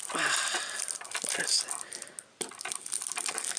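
Yu-Gi-Oh! trading cards and their plastic wrapping crinkling and rustling in the hands, with irregular soft ticks as the cards are handled.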